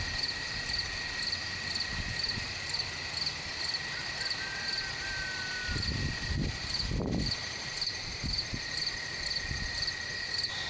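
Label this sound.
insect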